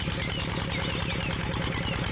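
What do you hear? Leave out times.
Engine starting and running with a fast, even chugging.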